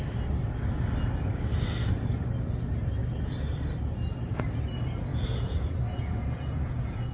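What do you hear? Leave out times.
Steady, high-pitched insect buzz over a low background rumble.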